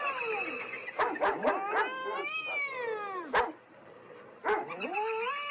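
A cat yowling in long, drawn-out wavering calls, three in turn, with a dog's short, sharp barks in the gaps between them.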